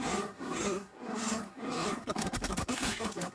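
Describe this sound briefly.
Paintball markers firing rapid strings of shots.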